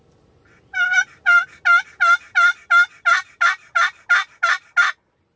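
Turkey yelping: a run of about a dozen loud yelps at roughly three a second, ending abruptly.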